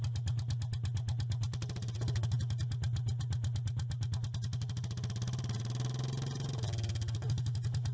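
Royal Enfield Meteor 350's single-cylinder engine idling through an open header pipe with no muffler or catalytic converter, a loud, rapid, evenly spaced run of exhaust pulses.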